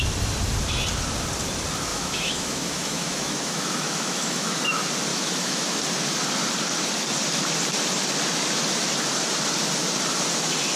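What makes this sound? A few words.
wind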